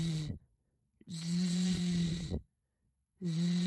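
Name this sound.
voice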